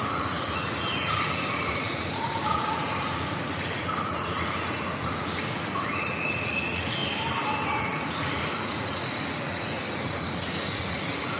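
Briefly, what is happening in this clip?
Steady, high-pitched, unbroken drone of a forest insect chorus.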